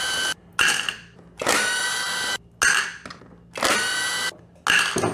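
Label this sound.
cordless drill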